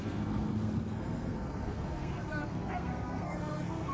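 Steady low drone of motor engines, with a constant hum that shifts in pitch about halfway through. People's voices come in over it in the second half.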